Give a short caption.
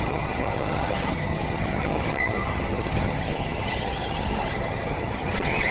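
A race timing system's short high beeps, five of them at irregular intervals, as 1/8-scale electric RC buggies pass the timing line, over the steady hiss of the cars running on the dirt track. Three sharp knocks.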